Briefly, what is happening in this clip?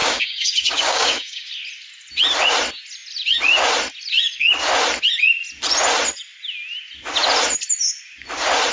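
Birds chirping and singing throughout.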